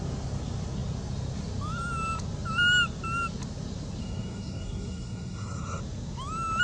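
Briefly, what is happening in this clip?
Baby long-tailed macaque crying: short whistle-like whimpers in twos and threes.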